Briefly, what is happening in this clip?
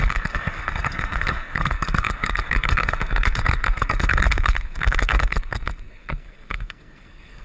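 Mountain bike ridden over rough quarry trail: rapid rattling and clatter from the bike.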